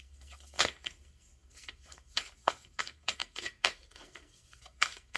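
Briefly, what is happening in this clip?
Tarot deck being shuffled by hand, the cards giving a run of sharp, irregular clicks as they are cut and slipped together.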